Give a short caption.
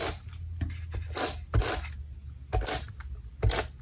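Paper card, stencil and tape being handled: about seven short rustles and snaps, spaced unevenly, as tape is pulled off and pressed down.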